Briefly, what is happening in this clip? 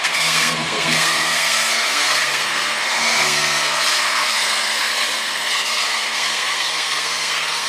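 Angle grinder with a coarse sanding disc grinding steadily on old fiberglass inside a boat hull. A tractor engine runs steadily underneath.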